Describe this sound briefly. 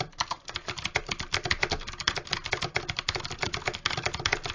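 Continuous fast typing on a Havit Magic Eagle HV-KB366L mechanical keyboard fitted with Outemu Blue clicky switches: a dense, steady stream of key clicks and keystrokes.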